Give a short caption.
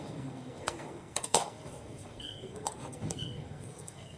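Tailoring scissors cutting through blouse fabric: a few sharp clicks of the blades.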